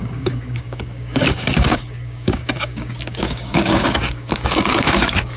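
Packing tape being torn and cut off a cardboard shipping box, in several irregular tearing bursts with crinkling, the longest about three and a half to four and a half seconds in.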